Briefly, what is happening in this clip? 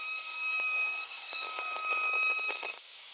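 Angle grinder with a diamond blade cutting into a fiber-cement (Hardiflex) ceiling board.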